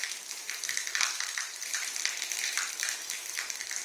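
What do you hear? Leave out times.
Rain falling steadily: a hiss full of fine pattering drops.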